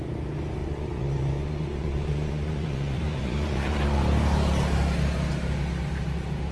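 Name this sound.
engine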